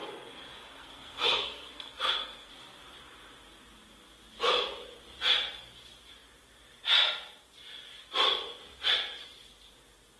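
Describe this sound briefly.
Kettlebell lifter breathing hard through a set of snatches.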